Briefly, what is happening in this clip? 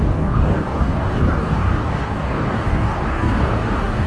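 Wind buffeting the microphone of a camera on a moving bicycle, over the steady noise of street traffic alongside.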